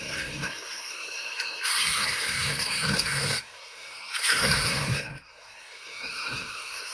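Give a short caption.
Mini wood lathe's small motor spinning up, running with a steady whine as the honey dipper turns, with two louder stretches early on.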